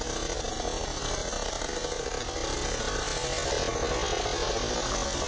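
Helicopter hovering low and descending to land: a steady, loud noise of rotor and turbine engine, with a faint wavering tone through it.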